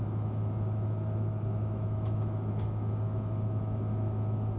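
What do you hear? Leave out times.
Steady engine and airflow drone inside the cabin of an Airbus A330-300 in flight, powered by Rolls-Royce Trent 700 turbofans.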